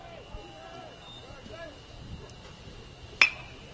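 A single sharp ping of a metal baseball bat striking the pitch a little over three seconds in, a line-drive base hit, over faint crowd chatter.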